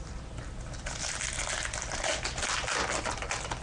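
Foil wrapper of a hockey card pack crinkling as it is torn open and handled: a run of crackly rustles starting about a second in.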